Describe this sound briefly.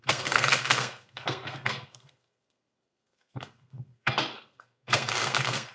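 A deck of tarot cards being shuffled by hand on a table, in three bursts of rapid flicking with short pauses between.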